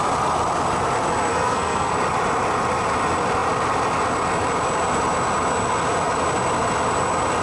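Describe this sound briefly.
Single-engine propeller airplane in cruise flight, heard from inside the cockpit: the engine and propeller make a loud, steady drone mixed with a broad rush of noise, with no change in power.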